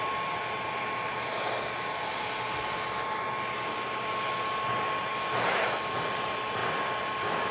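Steinel heat gun running steadily, its fan blowing a constant rush of hot air with a steady whine, heating vinyl wrap film so it shrinks around a corner.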